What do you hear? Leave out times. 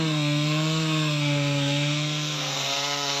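Stihl MS 881 two-stroke chainsaw (121.6 cc) cutting into a thick tree trunk at full throttle. Several times the revs drop away and climb back up as the throttle is let off and squeezed again.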